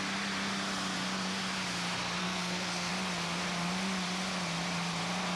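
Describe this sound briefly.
Supercharged Allison V-1710 V12 aircraft engine in a modified pulling tractor, running flat out under load through a pull. It is a loud, steady drone whose pitch wavers slightly.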